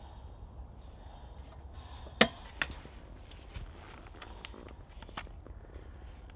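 A sharp, loud knock about two seconds in, a second one just after it, then a few lighter clicks and knocks as camping gear (a backpack and a pole-mounted camping light) is handled.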